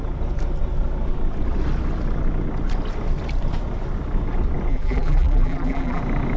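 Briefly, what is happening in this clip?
Lobster boat's engine running at idle with water around the hull, heard through a GoPro held over the sea.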